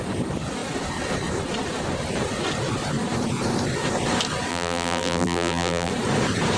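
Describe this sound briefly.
Hydraulic knuckle-boom log grapple crane at work: a steady mechanical drone from its power unit and hydraulics, with a faint steady whine over it.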